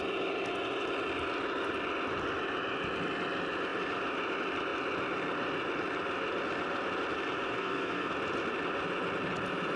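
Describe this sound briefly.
Onboard sound system of a Broadway Limited Imports HO-scale GE AC6000CW model locomotive playing a sixteen-cylinder turbo diesel engine, running steadily through its small speakers.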